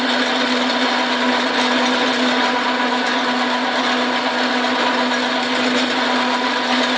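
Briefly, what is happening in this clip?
Metal lathe running steadily in back gear while a 3/4-inch reamer cuts into the bore of the spinning workpiece: a steady motor hum with a whine above it.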